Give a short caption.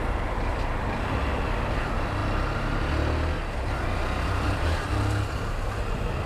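Motorcycle riding through city traffic: the engine running under way, mixed with steady wind rush on the camera's microphone.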